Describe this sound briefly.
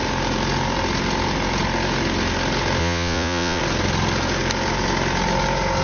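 Boat motor running at a steady speed: a constant whine over a low drone.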